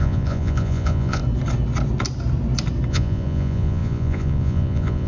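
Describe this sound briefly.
Small metallic clicks, clinks and light rattles of tools, screws and wires being handled while a fryer contactor is wired in, with a few sharper knocks. Under them runs a steady low hum and a faint high beep repeating on and off.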